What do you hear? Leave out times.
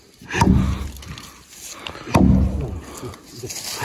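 Axe blows hewing a felled tree trunk: a series of heavy, evenly spaced wooden chops.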